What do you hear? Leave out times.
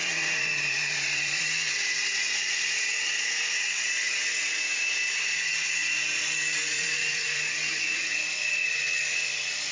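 Night Hunter mini twin-rotor RC helicopter flying: its small electric motors give a steady high-pitched whine over a lower rotor hum that shifts a little in pitch.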